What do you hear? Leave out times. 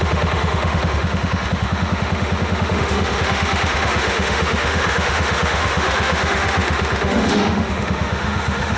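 16 hp Kohler riding-mower engine running steadily on a newly fitted carburetor, a rapid even pulsing exhaust note.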